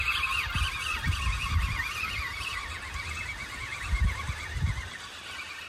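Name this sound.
animal chorus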